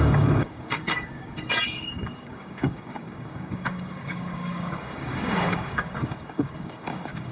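A vehicle engine's low steady drone that cuts off suddenly about half a second in. Then scattered sharp metal clinks and a short fast rattle as a wheel spanner and its long steel bar work the nuts of a truck wheel.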